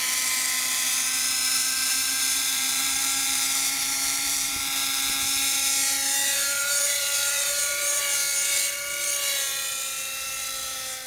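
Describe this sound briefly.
X-Cell 90 RC model helicopter in flight: its nitro glow engine and rotors make a steady high whine whose pitch rises and falls as it maneuvers.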